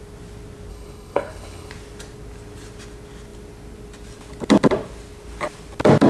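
A block of 2x6 pine board knocked into place against a wooden jig and a bar clamp set against it: a small click early, a few wooden knocks about four and a half seconds in, and a louder cluster of knocks and clunks near the end, over a faint steady hum.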